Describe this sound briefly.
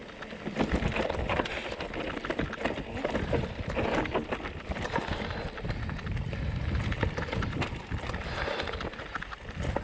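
Mountain bike being ridden over a rough trail: tyres on loose ground, clatter from the bike, and wind on the microphone.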